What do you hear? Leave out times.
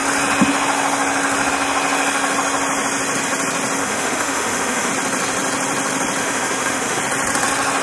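Electric hand mixer running steadily, its wire beaters whipping egg whites and sugar in a glass bowl.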